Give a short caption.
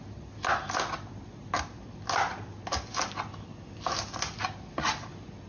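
Cleaver chopping a bunch of French beans crosswise on a plastic cutting board.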